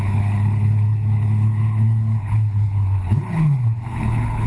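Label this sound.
motorcycle engine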